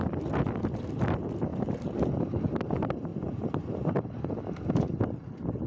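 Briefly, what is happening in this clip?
Bajaj Platina motorcycle being ridden at low speed: wind buffeting the microphone in gusts over the single-cylinder engine running.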